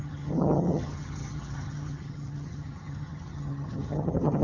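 Motorcycle engine running steadily while riding, with two louder bursts of rushing noise, one about half a second in and another near the end.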